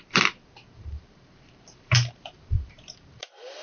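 Paintbrushes clicking as they are laid down on a table, then a couple of duller knocks. Near the end a hair dryer is switched on, its motor rising in pitch and settling into a steady blowing hiss, used to dry the watercolor painting.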